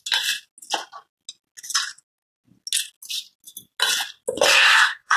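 Soaked basmati rice being tipped from a steel bowl into a stainless steel pressure cooker: wet grains sliding and dropping in several short rushes, the biggest about four and a half seconds in.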